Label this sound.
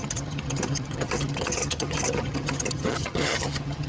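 metal lathe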